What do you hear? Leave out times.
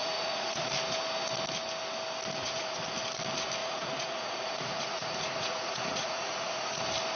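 Hart vacuum cleaner running with a steady whine while small wooden buttons click and clatter up its nozzle.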